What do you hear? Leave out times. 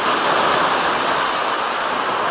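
Small sea waves breaking and washing up a sandy beach around wooden groyne posts. The surf rises and falls in several swells.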